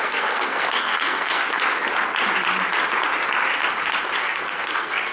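Audience applauding: many hands clapping in a steady patter, easing off a little near the end.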